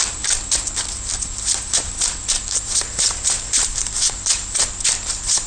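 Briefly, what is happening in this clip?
A tarot deck being shuffled by hand.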